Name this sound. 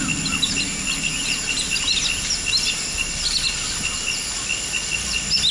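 elephant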